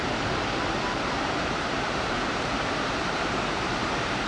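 River water rushing over a low concrete weir: a steady, even rushing noise.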